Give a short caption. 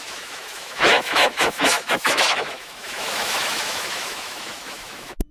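Heavily distorted, effects-processed audio, a harsh crackling noise that keeps cutting in and out.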